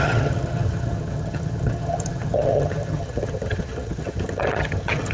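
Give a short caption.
A person's faint mouth and throat sounds while drinking orange juice.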